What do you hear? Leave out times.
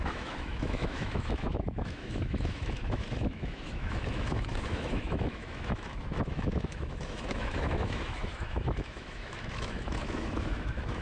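Wind rushing over the camera microphone and the rumble of a Polygon Xquareone DH9 downhill mountain bike's tyres on a dirt trail at speed, with scattered knocks and rattles as it hits bumps.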